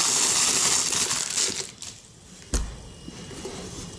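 Clear plastic packaging bag crinkling loudly as hands work it open and pull out a toy, stopping about two seconds in. A single sharp knock follows about a second later.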